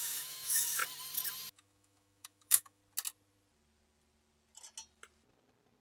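Workshop tool sounds: a small motorised tool runs for about two seconds and stops suddenly, followed by a few sharp clicks and taps.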